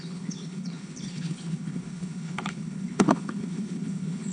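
Small birds chirping in short, falling calls over a steady low hum, with two sharp clicks a little past halfway, the second louder.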